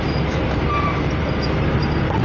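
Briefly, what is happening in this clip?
Heavy truck's diesel engine running under load on a steep climb.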